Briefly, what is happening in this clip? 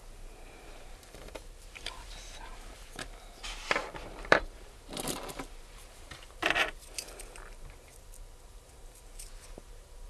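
Nail-care tools being handled and worked on fingernails: irregular light clicks, taps and short scrapes.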